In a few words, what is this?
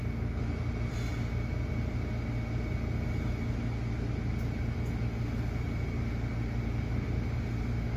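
room hum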